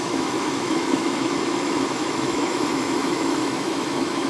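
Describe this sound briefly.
Glass electric kettle heating water toward a rolling boil.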